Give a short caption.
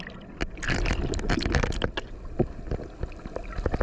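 Rushing waterfall water close to the microphone, a steady roar of white water.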